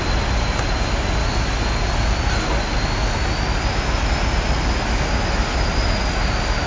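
Steady noise of heavy diesel demolition machinery running continuously, with a water truck spraying water onto the rubble, and no distinct crashes or impacts.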